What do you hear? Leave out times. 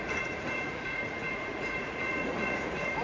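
Coal train hopper cars rolling past: a steady rumble of steel wheels on rail, with a steady high squeal held throughout.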